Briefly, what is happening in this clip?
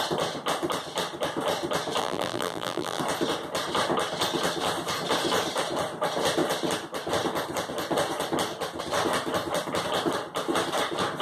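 Speed bag being punched in a fast, continuous rhythm, the bag rattling off its rebound board.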